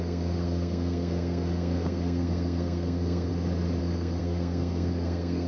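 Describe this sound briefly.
Steady low drone of a turboprop airliner heard from inside the passenger cabin: a deep hum with several steady tones over a faint hiss, holding one pitch throughout.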